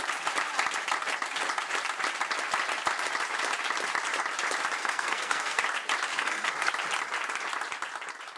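Audience applauding: a steady, dense clapping that dies away and cuts off abruptly near the end.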